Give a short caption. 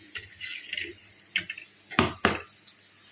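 Vegetables sizzling in a steel wok while a metal spoon stirs and scrapes them around the pan, with frequent clinks of spoon on metal.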